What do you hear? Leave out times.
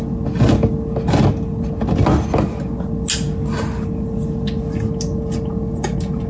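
A metal food can knocking and clinking as it is handled.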